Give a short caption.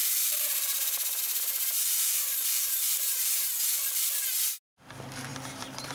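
Angle grinder with a flap wheel grinding rust off a steel gas-grill burner: a steady, high-pitched scraping hiss that swells and eases in strength.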